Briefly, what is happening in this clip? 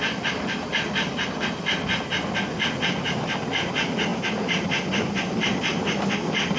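Loksound sound decoder in an On30 model of a Victorian Railways NA class 2-6-2T steam locomotive, playing recorded exhaust chuffs of Puffing Billy's 14A through the model's small speaker.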